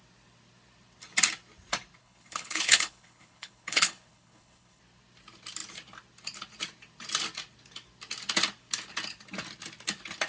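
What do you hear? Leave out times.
Scattered light clicks and taps of makeup being handled, a brush knocking and working against a plastic eyeshadow palette, coming irregularly and sometimes in little clusters, over a low steady hum.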